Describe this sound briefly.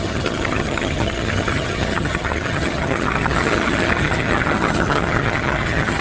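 Mountain bike rolling down a rocky dirt and gravel trail: tyres crunching over loose stones, with frequent clicks and knocks of the bike rattling over the bumps.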